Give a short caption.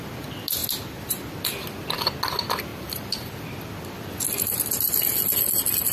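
Sharp plastic clicks and taps as a small clear bead jar is handled.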